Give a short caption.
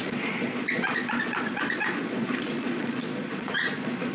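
A Shih Tzu playing roughly with its toys.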